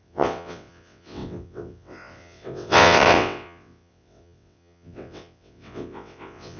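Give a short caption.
Clicks and knocks of a gas lift strut being fitted to the hatch's ball-stud mount.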